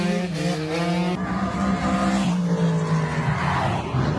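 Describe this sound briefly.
Engines revving hard, rising and falling in pitch, with tyres squealing as cars launch and do burnouts.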